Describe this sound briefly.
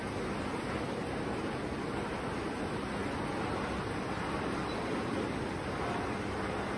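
Steady, unchanging drone of an idling diesel tractor engine close to the microphone, blended with the hum of sugar-mill machinery.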